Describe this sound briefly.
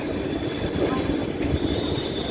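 Indian Railways LHB passenger coach rolling into a station: a steady rumble of wheels on rail, thin high wheel squeals coming and going, and scattered sharp clicks as the wheels cross rail joints and points.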